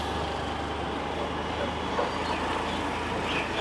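Steady low rumble of vehicle engines and traffic, with a single faint click about two seconds in.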